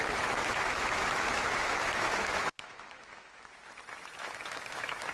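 Large crowd applauding. The loud applause cuts off abruptly about three seconds in, and fainter applause follows, swelling slightly near the end.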